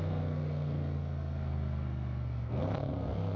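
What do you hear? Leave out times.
Tuned Audi S6's 4.0-litre twin-turbo V8 through its Milltek full-system exhaust, heard at the tailpipes under acceleration.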